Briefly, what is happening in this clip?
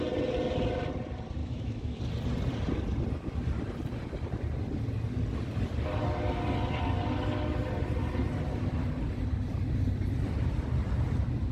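GE Evolution-series (GEVO) diesel locomotive passing close.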